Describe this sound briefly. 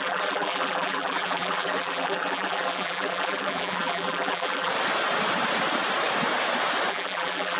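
Steady rushing of flowing water, an even hiss with nothing standing out from it.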